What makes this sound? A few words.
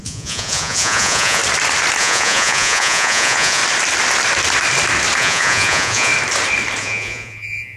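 audience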